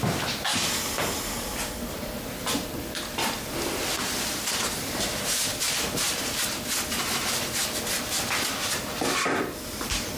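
A series of short, sharp knocks and clicks, coming about two a second through the middle, with one louder knock about nine and a half seconds in.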